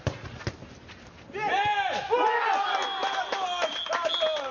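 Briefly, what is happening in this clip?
Football players on an outdoor pitch shouting "Go!" during an attack.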